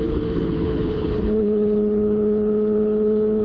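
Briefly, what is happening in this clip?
Kawasaki Ninja ZX-25R's 250 cc inline-four, breathing through a DX Generation Prorace aftermarket exhaust with the dB killer removed, running at steady high revs under way, over a low rush of wind noise.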